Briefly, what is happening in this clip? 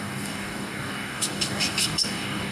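Cotton swab scrubbing a MacBook logic board wet with isopropyl alcohol.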